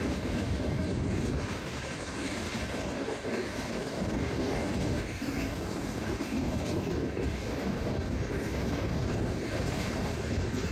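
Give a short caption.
Freight train cars rolling past, a continuous rumble of steel wheels on rail that swells and dips briefly a few times.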